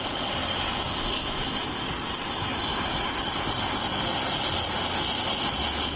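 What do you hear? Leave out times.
Hand-held gas torch burning with a steady hiss as its flame is played over the gouged polyethylene keel of a canoe to heat the plastic.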